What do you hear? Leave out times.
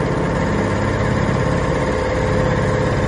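Quincy QRD-15 15 hp dual-motor, belt-driven reciprocating air compressor running steadily, with an even low pulsing chug from the pumps.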